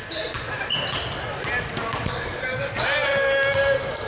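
Basketball practice on a hardwood gym floor: a basketball bouncing, short high sneaker squeaks and players calling out. A longer shout comes about three seconds in.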